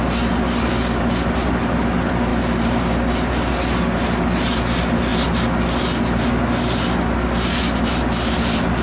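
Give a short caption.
Fine paintbrush stroked lightly across a canvas, giving many faint, short scratches over a steady low hum.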